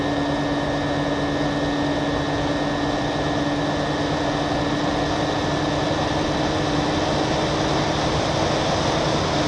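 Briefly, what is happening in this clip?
Twin motors and propellers of an FPV model plane running at a steady cruise with a constant drone, with wind rushing over the plane's onboard microphone.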